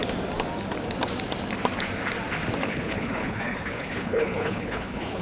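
A handler's quick footsteps as he trots a dog around the show ring, heard as a run of light, sharp taps about two to three a second, over a low murmur of voices.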